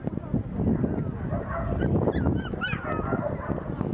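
A dog giving a few short, high-pitched yips about two to three seconds in, over steady crowd chatter.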